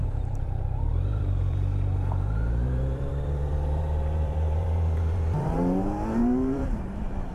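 Kawasaki Z900's inline-four engine pulling hard under acceleration, revs rising. They drop sharply at a gear change a little before five and a half seconds in, climb again, and fall at another shift about six and a half seconds in.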